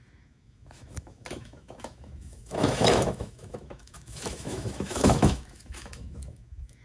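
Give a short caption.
Handling noise from the camera being moved: scattered knocks and clicks.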